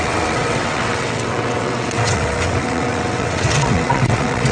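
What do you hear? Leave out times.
John Deere 1270G forestry harvester working, its diesel engine running steadily.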